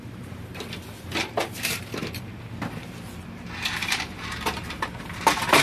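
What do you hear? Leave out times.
Scattered sharp clicks and knocks of plastic printer parts being fitted and handled, over a low hum.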